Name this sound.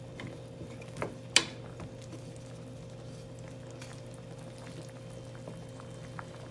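sizzling pot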